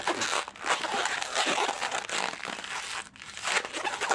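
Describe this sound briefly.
Inflated 260 latex twisting balloon rubbing and squeaking under the fingers as it is squeezed and twisted into a small one-inch bubble, in long stretches broken by a few short pauses.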